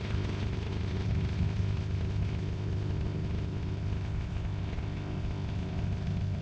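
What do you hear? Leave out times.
Engine of a piece of paving or excavation machinery running steadily at a constant speed, with a low, even throb.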